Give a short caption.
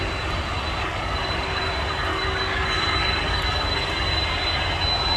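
Distant jet airliner engines running steadily while the aircraft taxis: an even rumble with a thin, steady high whine.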